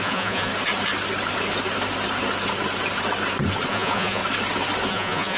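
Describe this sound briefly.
Aquarium filter running: a steady trickle of water over a low, constant hum.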